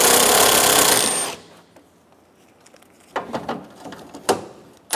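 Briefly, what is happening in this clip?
Cordless impact tool rattling as it backs out two 10 mm bolts.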